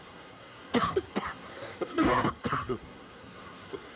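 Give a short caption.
Steady rain falling on a flooded street.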